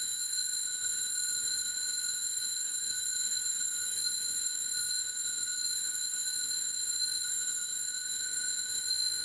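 Altar bells ringing on and on at the elevation of the chalice after the consecration, dying away near the end.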